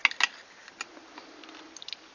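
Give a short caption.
Small irregular clicks and taps of wires being pushed down into the tight push-in connectors of a self-contained mobile-home light switch with a screwdriver, plastic switch body handled in the fingers. A few clicks stand out louder than the rest.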